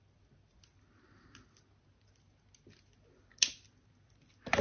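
Small make-up items being handled: faint scattered taps, one sharp click about three and a half seconds in, and louder handling noise near the end.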